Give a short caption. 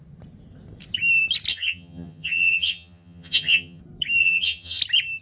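Ashy tailorbird (red-headed prenjak) calling.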